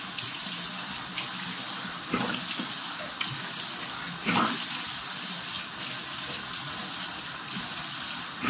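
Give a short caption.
Bathroom sink tap running steadily while water is scooped and splashed by hand onto a face to rinse off a face mask.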